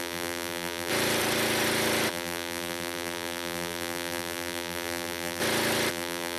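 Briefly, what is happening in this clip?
Old 11 HP Briggs & Stratton gas engine running steadily, driving a log splitter.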